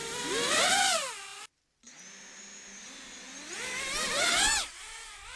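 FPV racing quadcopter's brushless motors and propellers whining, the pitch climbing steeply and falling again twice, with an abrupt break of silence between the two.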